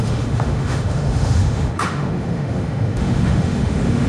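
Steady low hum of background machinery, with a single sharp click about one and a half seconds in.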